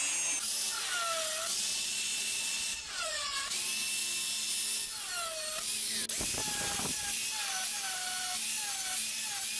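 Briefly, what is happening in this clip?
DeWalt angle grinder grinding a metal bracket.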